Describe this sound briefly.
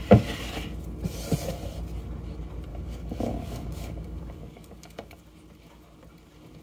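Light clatter of plastic utensils and cups.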